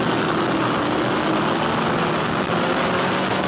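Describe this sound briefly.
Crate V8 engine of a dirt-track sportsman modified race car, heard close up from its bumper, running hard at racing speed. Its pitch rises and falls again and again as it revs and lifts through the laps.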